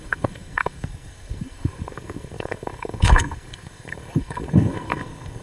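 Rubber-band speargun fired underwater: one sharp, loud clack about three seconds in as the shaft is released, followed by a duller thump a second and a half later. Faint clicking and crackling of the sea throughout.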